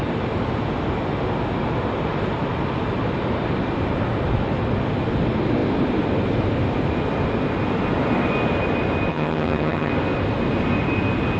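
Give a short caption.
Airliner's jet engines running with a steady roar and a thin high whine, growing steadily louder over about half a minute.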